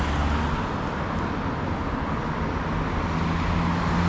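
Road traffic at a city junction: cars driving past close by, a steady rumble of engines and tyres. An engine's hum comes in about three seconds in, and the sound grows a little louder near the end as a car passes close.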